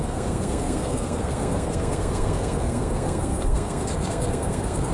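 Insects chirping in a steady, fast, high-pitched pulsing trill over a low rumble, with two soft low bumps near the middle.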